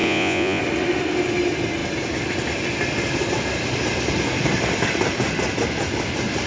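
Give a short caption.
3ES5K 'Ermak' electric locomotive and a long freight train of loaded gondola cars rolling past.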